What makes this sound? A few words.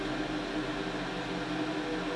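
door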